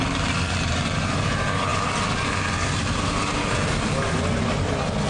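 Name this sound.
jet ski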